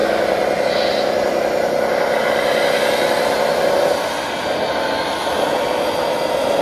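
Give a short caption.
Radio-controlled model wheel loader and trucks running: a steady engine-like drone of several layered tones, with motor whines rising and falling in pitch.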